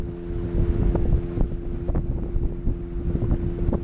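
Small motorboat's engine running at a steady speed under way, a constant low hum, with wind buffeting the microphone.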